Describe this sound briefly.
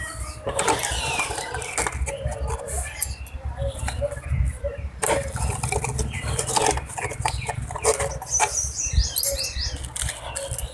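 Thin plastic pot sleeve crinkling and croton leaves rustling as gloved hands handle a potted cutting, with irregular sharp crackles and clicks.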